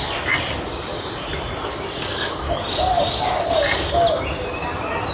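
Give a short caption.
Several wild birds calling together.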